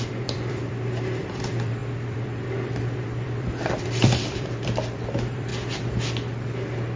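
Thin clear plastic chocolate-egg mould clicking and crackling as fingers press along its sides and handle it, with the loudest knock about four seconds in. A steady low hum runs underneath.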